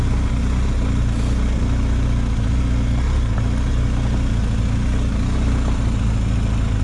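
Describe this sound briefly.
A vehicle engine running steadily, a low drone that barely changes in pitch.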